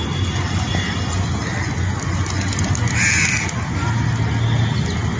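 A crow cawing once, loudly, about halfway through, with a few fainter calls before it, over a steady low rumble.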